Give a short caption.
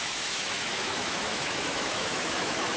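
Carrier fighter jet at full power on a catapult launch.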